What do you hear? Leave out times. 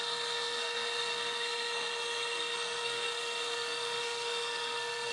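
Parkside PRSA 20-Li A1 cordless drywall cutter running at a steady, constant speed of about 30,000 rpm. Its 1/8-inch bit is routing a cut through a plasterboard panel, which gives a steady whine.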